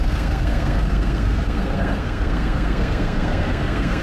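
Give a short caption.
City street traffic: a steady low engine hum from vehicles on the road, with one vehicle driving close past.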